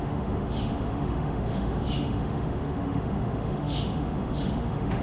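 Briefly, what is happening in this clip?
House sparrows chirping: short, falling chirps scattered irregularly over a steady low rumble.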